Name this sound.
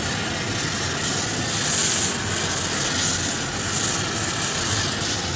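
gas torch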